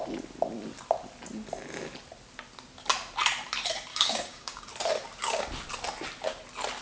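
A dog chewing and licking food from a person's hand: a run of quick, irregular mouth clicks, thickest in the second half.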